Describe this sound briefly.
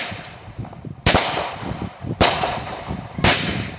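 Consumer firework cake going off.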